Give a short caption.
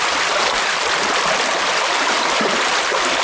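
Creek water rushing steadily through a torn-out beaver dam.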